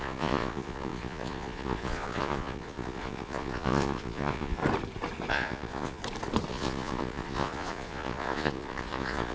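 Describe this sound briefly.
Cube Stereo Hybrid e-mountain bike ridden over a rough trail: a steady rush of tyres on dirt and stones with constant small rattles and knocks from the bike.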